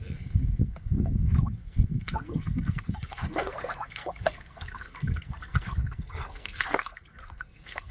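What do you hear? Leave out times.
Shallow, muddy stream water sloshing and splashing in irregular bursts as a hand net is moved through it.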